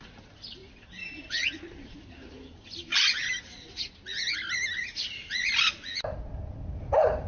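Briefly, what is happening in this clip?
Cattle mooing.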